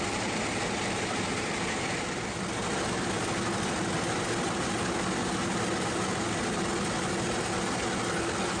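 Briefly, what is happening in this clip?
Band sawmill running steadily, a loud continuous mechanical drone of its motor and drive.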